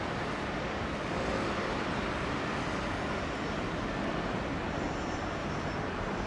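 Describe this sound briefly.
Steady outdoor background noise: a continuous rumble and hiss like distant traffic and industrial activity.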